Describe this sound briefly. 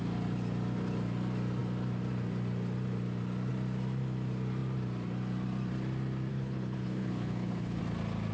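Side-by-side UTV engine running steadily under way on a rocky dirt trail.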